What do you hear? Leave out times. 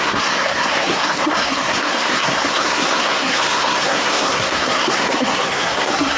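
Small woodland brook running over a low cascade of mossy wood and stones.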